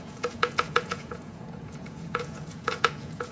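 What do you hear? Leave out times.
Screwdriver tightening a stock screw on an M1 carbine: a run of small, irregular metallic clicks and ticks from the bit and screw.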